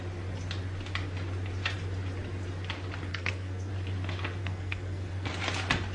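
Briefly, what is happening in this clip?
Plastic wrapping and a thin aluminium foil food tray being handled and unwrapped.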